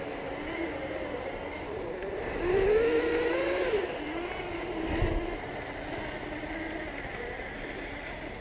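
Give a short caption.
Kyosho Blizzard SR RC snowcat's brushed 540 electric motors and metal gearboxes whining, the pitch rising and falling with the throttle.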